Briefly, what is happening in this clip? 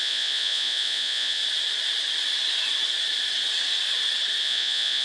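A steady high-pitched drone that holds one even pitch.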